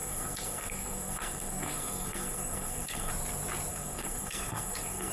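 Close-up eating sounds: soft, scattered clicks and smacks from closed-mouth chewing and from fingers picking through fried rice vermicelli topped with crispy dried anchovies, over a faint steady hum.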